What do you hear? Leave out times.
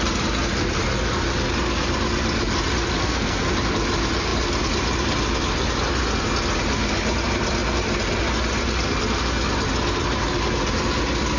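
Jay Dickens racing V8 in a dirt late model race car, carbureted, idling steadily.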